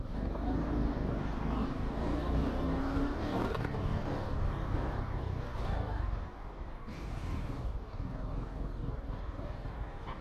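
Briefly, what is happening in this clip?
Motorcycle riding along with heavy wind rumble on the microphone.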